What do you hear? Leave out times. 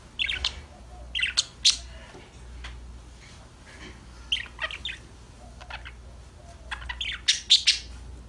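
Budgerigars chirping and chattering: quick runs of short, high calls that come and go.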